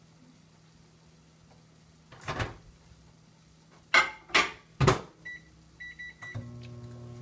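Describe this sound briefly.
Kitchen knocks and clatter, ending in three loud knocks in quick succession.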